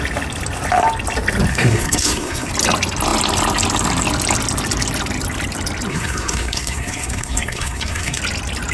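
Used engine oil trickling and dripping into a drain pan as the old oil filter comes off, with a few light clicks from handling about one and a half to two and a half seconds in.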